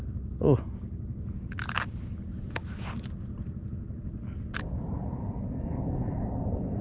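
Steady low outdoor rumble with a few short clicks and rattles as fishing tackle is handled: a small snap, a lure box and a pair of fishing pliers.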